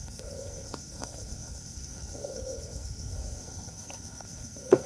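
Steady, high-pitched chorus of insects that runs on unchanged, with a few sharp clicks, the loudest one near the end.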